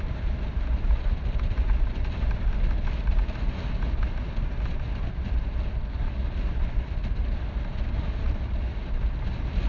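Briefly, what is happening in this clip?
Steady wind noise buffeting a moving bicycle-mounted camera's microphone, mixed with the rush of road bike tyres rolling on cracked asphalt.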